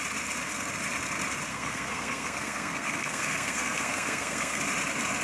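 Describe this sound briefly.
Compact tractor engine running steadily as its front-mounted mini reaper cuts through standing maize.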